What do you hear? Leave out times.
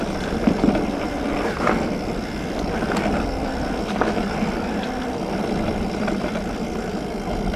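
Mountain bike, a Specialized Fuse 27.5+, rolling along a dirt trail: steady rumble of tyres and wind on the microphone, with scattered sharp rattles and knocks from the bike.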